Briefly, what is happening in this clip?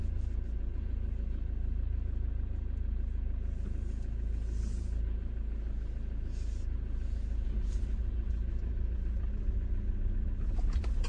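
Car cabin noise as the car is driven slowly over a rough rural road.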